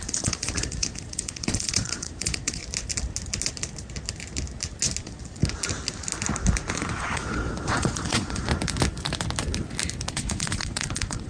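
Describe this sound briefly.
Wood campfire crackling.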